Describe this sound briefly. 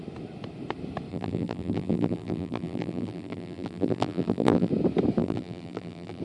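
Dry sand sliding down the steep face of a sand pile.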